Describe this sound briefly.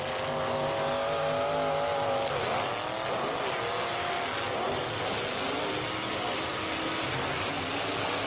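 Several demolition derby cars' engines revving hard and dropping back, over and over, their pitch rising and falling, in a constant loud din of engines.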